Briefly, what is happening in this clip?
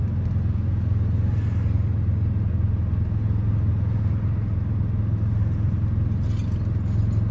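Tuk-tuk engine running steadily while riding, heard from inside the passenger cabin as a continuous low drone with road noise, plus a few brief higher hisses.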